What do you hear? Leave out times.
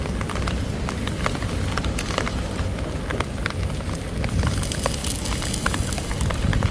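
Open cooking fire crackling with many small sharp pops, over a steady low rumble.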